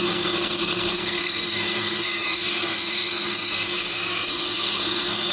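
Belt grinder running steadily with a steel knife blade, made from a lawnmower blade, pressed against the abrasive belt and throwing sparks: a steady motor hum under a high grinding hiss.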